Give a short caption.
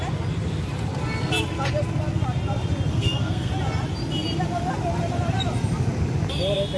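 Street traffic with a steady low engine rumble, under several people's voices talking loudly over one another in a heated argument.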